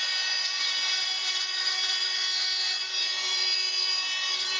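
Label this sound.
drill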